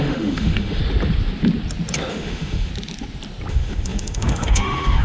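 Low rumble of wind and lake water against a small fishing boat, with scattered light clicks and ticks from handling the fishing rod and spinning reel during a cast. Near the end a short tone rises, holds and falls.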